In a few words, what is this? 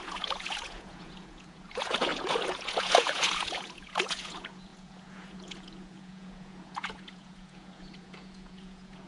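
fish splash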